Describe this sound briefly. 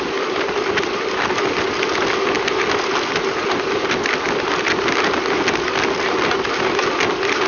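Riding noise from a moving road bike, picked up by a rear-facing camera on the bike: a steady rush of tyres rolling on asphalt and wind, with a constant hum and frequent small rattles and clicks.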